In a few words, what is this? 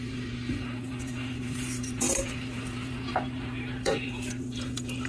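mixing bowl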